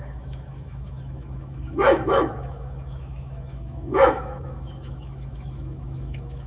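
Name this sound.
dog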